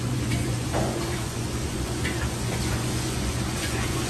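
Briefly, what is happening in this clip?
Chow mein stir-frying in a large restaurant wok.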